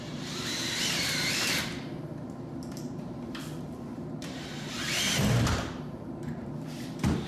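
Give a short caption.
Cordless drill driving screws to mount a wall dispenser, run in short bursts.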